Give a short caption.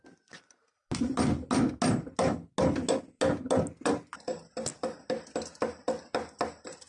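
Carving chisel working wood.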